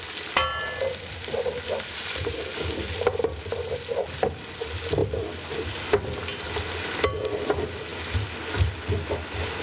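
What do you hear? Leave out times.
Chopped onions frying in hot oil in a metal pot, with a steady sizzle.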